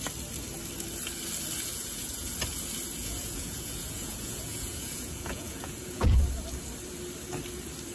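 A single heavy thump about two-thirds of the way through, with a few faint clicks and knocks over a steady background hiss.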